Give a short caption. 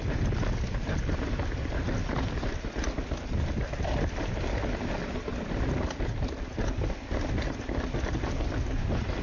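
Wind buffeting the microphone of a bike-mounted camera as a mountain bike descends a dirt singletrack, with tyres rolling over dirt and roots and the bike rattling over bumps.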